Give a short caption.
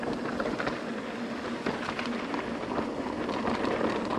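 Mountain bike rolling fast down a dry dirt and gravel trail: tyres on loose gravel and the bike rattling and knocking over the bumps.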